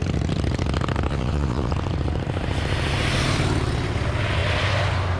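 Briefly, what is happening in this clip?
Motorcycle engines from a passing parade: a steady low rumble of many bikes.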